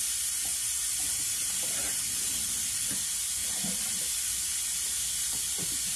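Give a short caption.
Air hissing out of a tractor's rear turf tyre through the open valve stem with its valve core removed, as the tyre is let down to zero pressure before filling with liquid ballast.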